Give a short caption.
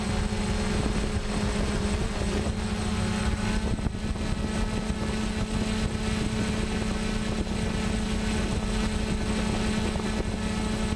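DJI F550 hexacopter's six electric motors and propellers humming, heard from the onboard camera.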